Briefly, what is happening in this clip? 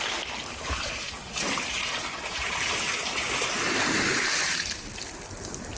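Water from a garden hose gushing and splashing into a large metal stockpot.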